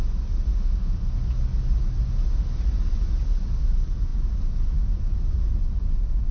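Steady low rumble of a car being driven, heard inside the cabin: engine and road noise with no other event standing out.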